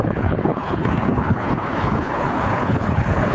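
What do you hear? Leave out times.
Steady rumble of a container freight train moving slowly through a rail yard behind a Class 66 diesel locomotive.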